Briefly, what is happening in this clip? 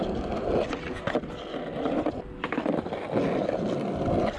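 Skateboard wheels rolling on asphalt, a steady rumble that swells and fades, broken by several sharp clacks and knocks from the board.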